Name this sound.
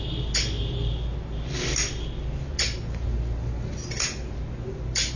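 clicks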